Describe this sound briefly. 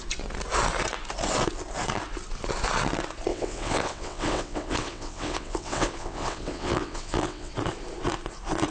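Frozen shaved ice with a passion fruit topping being bitten and chewed: a continuous run of sharp, crackling crunches.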